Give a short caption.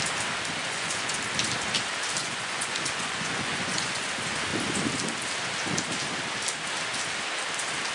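Steady rain falling.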